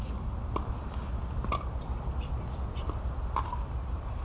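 Pickleball paddles striking the plastic ball: irregular sharp pops, about four clear ones plus fainter ones from farther courts, over a low steady rumble.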